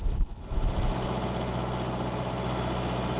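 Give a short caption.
A sailboat's inboard diesel engine running steadily while motoring, a constant low hum.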